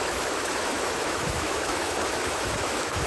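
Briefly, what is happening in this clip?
Water flowing steadily in a stream, an even rushing with no let-up, and a few soft low rumbles now and then.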